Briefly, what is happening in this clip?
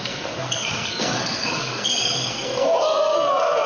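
Basketball game on a gym court: the ball bouncing as it is dribbled and sneakers squeaking in short, high chirps on the floor, with the sound echoing around the hall.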